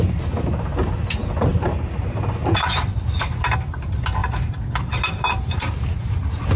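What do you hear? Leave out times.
Metal clicks and clinks from a pickup's underbed spare-tire cable winch as the spare is lowered and the cable hook is worked free of the wheel.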